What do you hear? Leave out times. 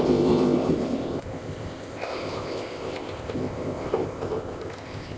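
Sea waves washing and breaking against rocks, with wind on the microphone.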